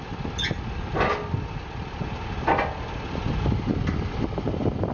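International DT530 diesel engine of a digger derrick truck running with a steady low rumble. A few short squeaks and creaks from the hydraulic boom come about half a second in, at about a second, and near three seconds.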